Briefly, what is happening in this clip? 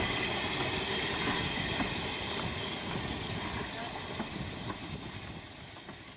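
Narrow-gauge steam locomotive Blanche, a small saddle-tank engine, chuffing as it pulls a carriage away, with steam hiss; the sound fades steadily as the train moves off.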